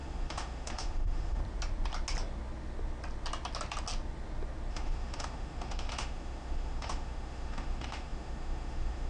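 Computer keyboard keystrokes: irregular typing, single clicks and quick runs of several keys with short pauses between.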